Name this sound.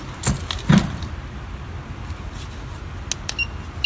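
breaker finder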